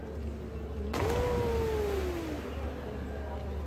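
A person jumping into the cenote hits the water about a second in with a sudden splash, and the splash noise lingers for a couple of seconds. At the same moment one long falling 'ooh' of a voice rises out of it.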